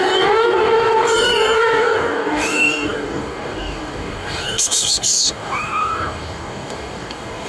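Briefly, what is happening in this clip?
Young kittens meowing, a string of short, high-pitched, wavering meows.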